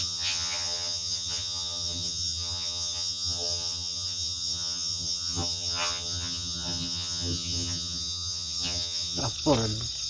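Crickets and other night insects trilling in a steady high-pitched chorus with a fast pulsing texture.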